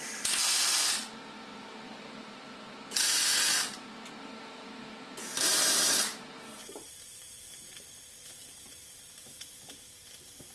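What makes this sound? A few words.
hiss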